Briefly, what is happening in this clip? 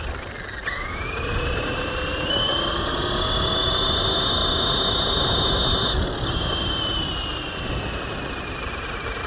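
Electric RC car's motor and drivetrain whining as it drives, the pitch climbing as it speeds up and sinking as it slows.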